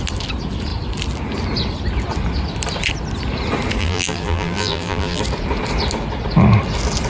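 A few sharp clicks as fingers pry apart a green rapeseed pod, over a faint outdoor background with small bird chirps and a brief low sound a couple of seconds before the end.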